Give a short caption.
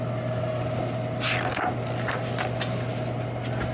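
Pages of a hardcover picture book being handled and turned.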